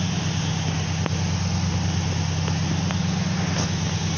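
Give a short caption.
Steady low drone of running machinery with a constant hiss over it, unchanging throughout.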